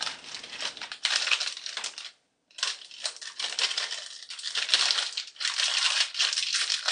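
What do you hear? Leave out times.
Thomas & Friends Minis plastic blind bag crinkling loudly as it is squeezed and torn open by hand, a dense crackle of many quick bursts.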